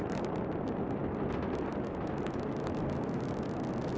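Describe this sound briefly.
Falcon 9 first stage's nine Merlin engines firing during ascent: a steady deep rumble.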